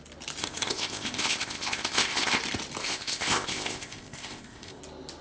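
Foil wrapper of a Panini Prizm baseball card pack crinkling and tearing as it is opened by hand, starting about half a second in and dying down near the end.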